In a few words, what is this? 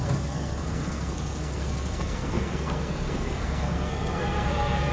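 train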